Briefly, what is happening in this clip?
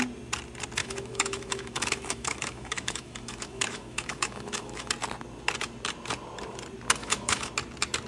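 Typing on an HP computer keyboard, the keys pressed by a furry costume paw.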